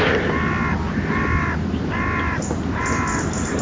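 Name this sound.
crow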